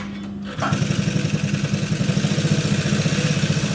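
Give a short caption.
Brother twin-needle needle-feed industrial sewing machine. Its motor hums steadily, with a couple of clicks.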